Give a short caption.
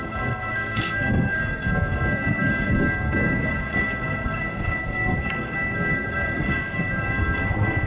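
Level crossing warning bells ringing steadily, a clear ringing held without a break. Beneath it is the low rumble of an SSR freight train's diesel locomotives approaching, with wind buffeting the microphone.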